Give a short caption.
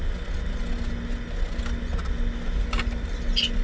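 Watercolor pencil scratching on a stretched canvas as petal outlines are sketched, over a low background rumble.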